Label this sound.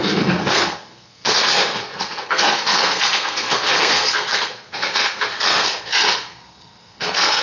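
dishes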